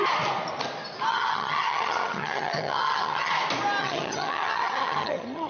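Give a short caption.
Basketball game in a large, echoing gym: the ball bouncing on the hardwood court amid overlapping shouts and chatter from players and the crowd.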